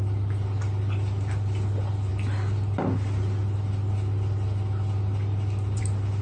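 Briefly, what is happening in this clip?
Steady low hum in a small room.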